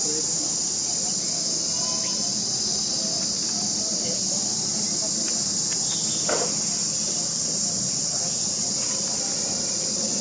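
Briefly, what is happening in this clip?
Steady, high-pitched chorus of insects, an even shrill drone.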